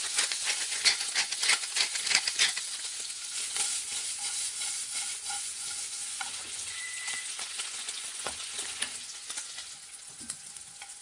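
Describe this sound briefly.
A knife cutting smoked pork belly on a wooden board, a few separate chops.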